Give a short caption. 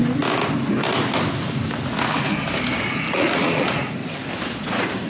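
Shoes scuffing and scraping on sandstone and sand: a few irregular scrapes as people step and climb down.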